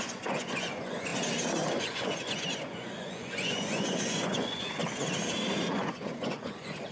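Radio-controlled monster trucks racing on dirt: electric motors whining, rising and falling in pitch, with tyres scrabbling over the dirt. Several knocks are heard as the trucks hit and land off the ramps.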